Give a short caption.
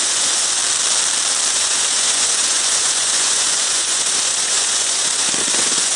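Fireworks display: dense, continuous hissing and crackling from ground fountains and rising comets.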